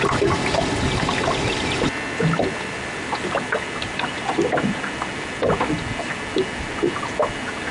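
Lake water lapping and slapping against the hull of a small fishing boat, with irregular little splashes and gurgles.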